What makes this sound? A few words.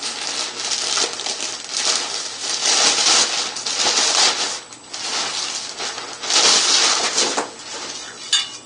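plastic wrap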